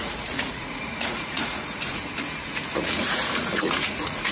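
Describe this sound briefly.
Irregular sharp clicks and crackles over a steady hiss, from a metal pot of live crabs and fan lobsters heating in water on a gas burner.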